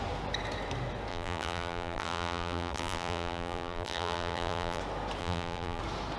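Badminton rally: sharp hits of racket strings on the shuttlecock, about one a second, the loudest about four seconds in.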